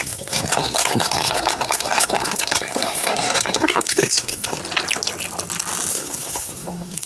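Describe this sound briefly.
Close-miked chewing of chocolate crepe cake: soft, wet, sticky mouth sounds and smacks of cream and crepe layers, going on without pause.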